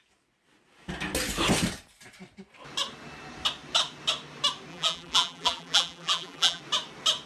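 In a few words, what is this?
squeaky toy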